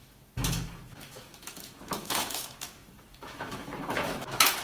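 Groceries being unpacked by hand: a thump of an item set down about half a second in, then bursts of rustling and crinkling packaging and shopping bags.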